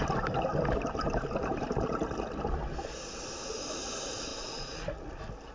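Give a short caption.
Scuba regulator breathing heard underwater: a hiss as air is drawn through the demand valve.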